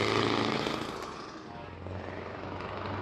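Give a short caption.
Truck air horns sounding in long, sustained blasts, their chord of tones sliding slowly lower, over the diesel engine of a Volvo FH tractor unit pulling away.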